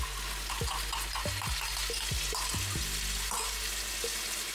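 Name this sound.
stirring pot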